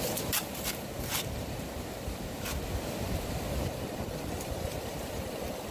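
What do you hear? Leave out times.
Metal shovel digging into loose river gravel and cobble, scraping through the gravel with sharp clinks and knocks as the blade strikes stones, several times. A steady low rushing sound runs underneath.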